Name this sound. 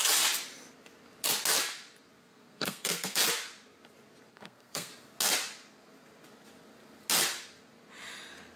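adhesive tape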